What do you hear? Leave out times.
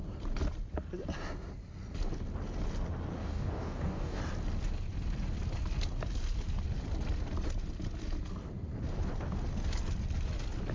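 Wind rushing over the microphone of a mountain biker's action camera at speed, with the tyres rolling over dirt and loose rock and frequent short knocks and rattles from the bike over bumps.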